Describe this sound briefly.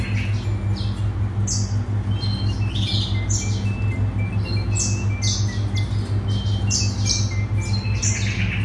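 Caged finches, a grey singing finch × canary hybrid and its cagemate, chirping.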